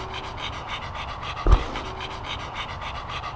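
A dog panting fast and close by, in a steady rapid rhythm. A dull low thump cuts in once, a little under halfway through.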